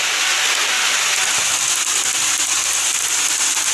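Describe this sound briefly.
N-gauge model trains running on the track.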